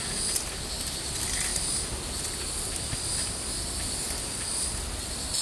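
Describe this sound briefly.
Forest insects calling in a steady high chirr.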